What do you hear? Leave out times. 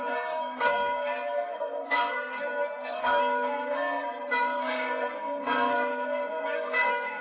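A manually rung peal of four church bells, the largest tuned to A and cast by De Poli in 1921, the other three cast by Paolo Capanni in 1951, ringing a continuous sequence of strokes. The strokes follow one another steadily, each leaving a long ringing tone under the next.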